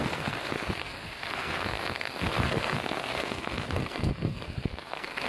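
Heavy rain falling steadily, with irregular low gusts of strong wind hitting the microphone.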